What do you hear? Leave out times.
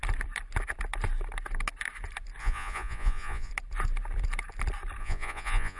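Handling noise from a camera fixed to a wooden stick carried in a dog's mouth.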